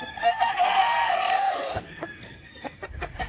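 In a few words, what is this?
rooster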